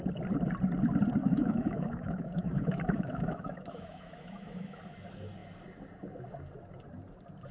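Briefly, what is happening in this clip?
Scuba diver breathing through a regulator underwater: a short hissing inhale.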